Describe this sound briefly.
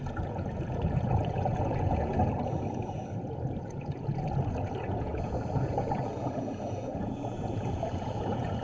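Steady, muffled rushing of water heard underwater during a scuba dive, swelling and fading a little without a clear rhythm.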